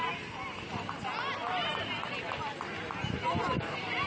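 A crowd of people talking at once, many overlapping voices with no single clear speaker. There are a few short sharp knocks, the loudest near the end.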